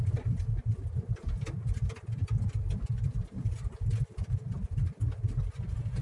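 Car cabin noise while driving: a low, unsteady rumble of road and engine, broken by frequent faint clicks and ticks.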